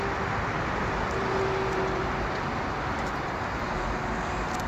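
Steady hum of distant road traffic, with a faint steady tone in it.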